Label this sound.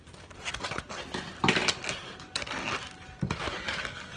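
plastic bag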